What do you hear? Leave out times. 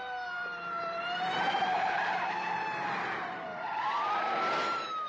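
Several police car sirens wailing, their pitch rising and falling, over car engine and tyre noise.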